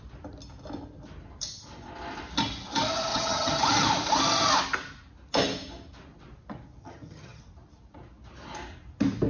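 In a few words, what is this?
drill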